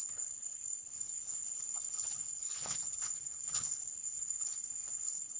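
A chorus of insects chirring in one steady, high-pitched drone, with a few faint clicks mixed in.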